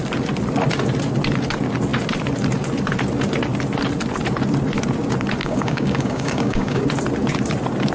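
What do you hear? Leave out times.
Wood fire burning in a fireplace: the logs crackle and pop irregularly over a steady low rush of the flames, with a few sharper pops standing out.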